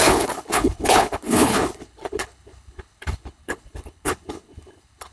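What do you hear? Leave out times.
Handling noise as a plastic handle is fitted to a portable gas grill's metal lid: bursts of rubbing and scraping, with small clicks and ticks of the hardware between them.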